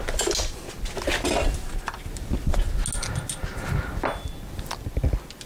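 Steel cylinder studs and other small metal engine parts clinking and knocking as they are handled and set down on a workbench, a handful of separate clinks.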